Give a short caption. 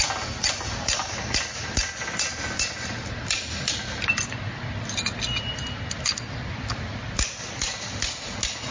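A hammer striking a spanner wrench set on the lock nut of a 10,000 psi bladder accumulator's oil port, working the nut loose.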